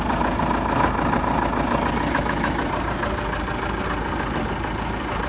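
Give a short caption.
The 1940 Aeronca 65TC's Continental A-65 four-cylinder air-cooled engine and propeller running steadily, heard from inside the small cabin.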